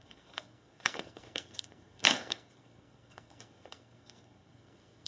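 Packaging being handled and crinkled by hand: a few short sharp rustles, the loudest about two seconds in, then fainter clicks and ticks.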